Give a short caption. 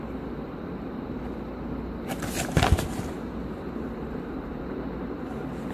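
Folded paper instruction sheet being handled and unfolded.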